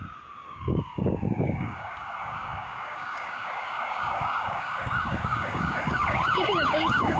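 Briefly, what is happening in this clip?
An emergency vehicle's siren sounding on a nearby road: one slow rise and fall of pitch.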